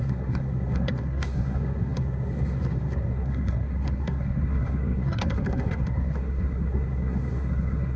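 A 2003 Chevrolet Impala's 3.4-litre V6 idling steadily, heard from inside the cabin, as a running test of the engine.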